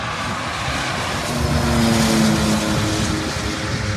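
Drag cars at full throttle on a quarter-mile pass, the engine sound swelling to its loudest about two seconds in, then dropping in pitch as they go past and away down the strip.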